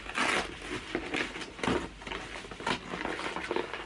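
Packaging crinkling and rustling as an Amazon parcel is handled and opened, in short irregular bursts, with a sharp click about two seconds in.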